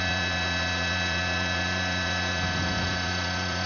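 Helicopter running steadily, as heard from aboard: a constant engine and rotor noise with several steady high whining tones over it.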